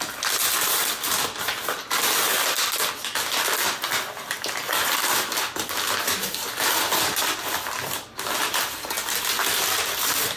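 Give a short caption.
Cardboard mailer envelope being torn open and its paper contents rustled and crinkled in repeated bursts.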